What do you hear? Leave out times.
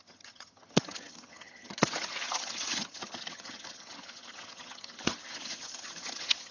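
Plastic shrink-wrap being torn and crumpled off a DVD case.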